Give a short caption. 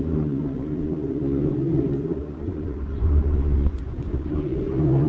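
Ford Mustang GT's V8 engine and exhaust cruising at road speed: a steady low drone with road and tyre noise.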